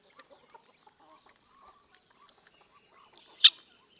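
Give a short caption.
Farmyard fowl calling on and off throughout, over a faint steady high tone.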